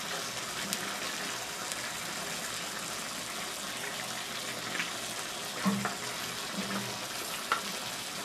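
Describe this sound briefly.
Steaks and braising liquid simmering and sizzling in a cast-iron Dutch oven over charcoal: a steady hiss. A few soft knocks come from a wooden spatula on a plate as the steaks are laid in.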